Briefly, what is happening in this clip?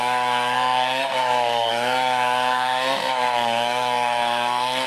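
Large two-stroke chainsaw (a 070) running at full throttle while cutting lengthwise along a big log.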